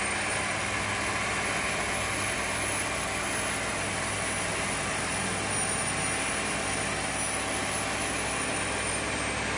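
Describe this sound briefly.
Valtra S352 tractor's six-cylinder diesel running steadily at high revs under heavy load, powering a Valentini Demonio 2000 forestry rotary tiller that churns through soil, stalks and roots.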